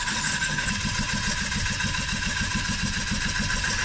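Wood lathe running while a gouge cuts a spinning wooden platter blank: a steady cutting hiss with an even low thump about seven times a second.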